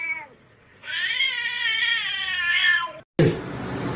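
A cat giving two long, drawn-out meows that waver in pitch: the first trails off about half a second in, and the second runs for about two seconds. Near the end comes a sudden thump, followed by steady hiss.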